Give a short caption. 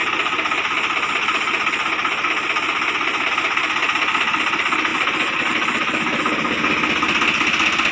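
Swaraj 855 FE tractor's three-cylinder diesel engine running.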